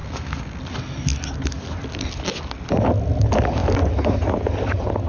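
Wind rumbling on a phone's microphone as it is carried along on a moving scooter, with its wheels rolling over concrete and a few clicks and knocks. The rumble gets louder about three seconds in.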